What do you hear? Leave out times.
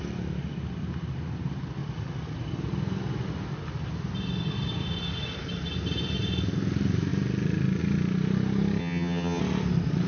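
City street traffic: cars and motorcycles passing with a steady low engine and tyre rumble.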